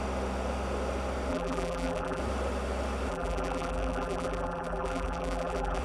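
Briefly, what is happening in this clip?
Triumph Explorer motorcycle engine running at a steady, unchanging note, with no revving or gear changes.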